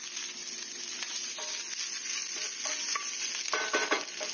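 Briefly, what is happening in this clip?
Sliced red onion and green chilli sizzling in oil in a cast-iron skillet, a steady hiss, with a wooden spatula stirring them and clicking against the pan now and then.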